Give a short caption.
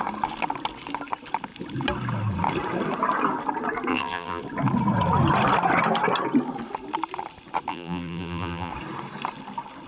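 Scuba diver's breathing heard underwater through the regulator.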